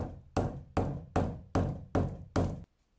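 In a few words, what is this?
hammer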